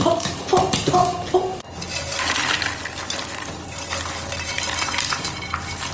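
Freshly popped popcorn poured out of a metal pot into a bowl: a steady rustle of kernels with many light clicks and taps, from about one and a half seconds in.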